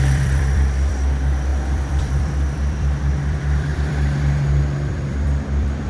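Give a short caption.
Taiwan Railways DR3000-series diesel multiple unit pulling away.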